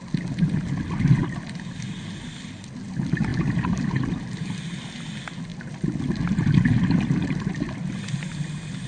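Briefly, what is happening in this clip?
Scuba diver breathing through a regulator underwater.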